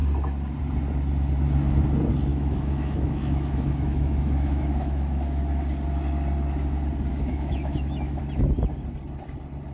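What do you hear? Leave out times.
Express train with a WAG-9HC electric locomotive passing at speed.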